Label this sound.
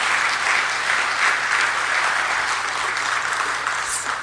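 audience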